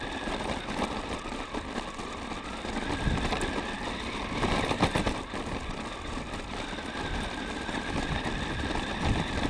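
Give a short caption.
Small electric 4x4 RC car heard from on board as it drives over rough ground.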